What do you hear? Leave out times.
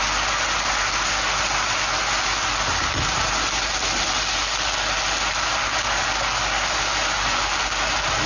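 Diced chicken sizzling steadily as it fries in a little oil in a nonstick wok. A wooden spatula knocks against the pan now and then.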